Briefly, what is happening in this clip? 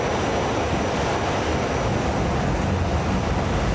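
An R68 New York City subway car running between stations through a tunnel, heard from inside the car: a loud, steady rumble of wheels on rail and running gear.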